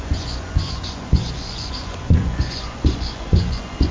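Marker pen writing on a whiteboard: faint squeaks of the felt tip with soft, irregular knocks as strokes are made.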